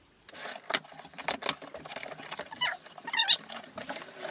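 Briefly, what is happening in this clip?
Packing tape on a cardboard box being slit and torn open with a pen. A few faint taps.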